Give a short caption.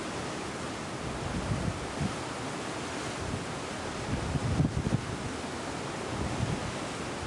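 Sea water rushing and churning along the hull of a moving cruise ship as a steady wash, with wind buffeting the microphone in irregular low gusts.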